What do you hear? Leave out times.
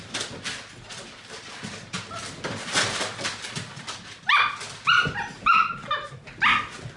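Seven-week-old Portuguese Water Dog puppies at play.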